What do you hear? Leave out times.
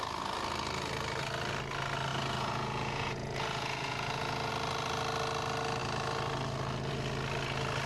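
A 16-inch scroll saw running, its blade cutting through black plastic holster sheet with a steady hum.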